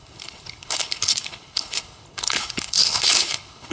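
Wrapper of a trading-card pack being opened by hand: a few light crackles, then louder crinkling and tearing about two and a half seconds in.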